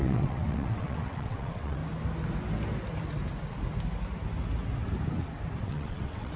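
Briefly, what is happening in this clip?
Road traffic.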